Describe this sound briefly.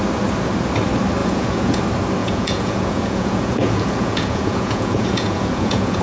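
A few small, separate clicks and taps of a screwdriver and plastic parts as the driver board and wires are pried out of an LED bulb's plastic housing.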